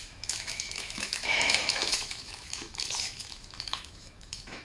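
Foil wrapper of a Pokémon Shining Fates booster pack crinkling as it is pulled and twisted by hand, with a louder stretch near the middle; the wrapper resists being torn open.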